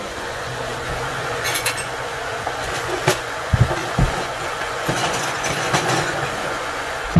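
Chicken and pork ribs sizzling as they brown in a large pot. A metal ladle clinks and scrapes against the pot several times, with a louder knock near the end.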